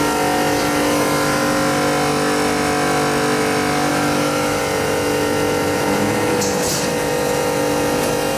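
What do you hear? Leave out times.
Steady machine hum made of several held tones.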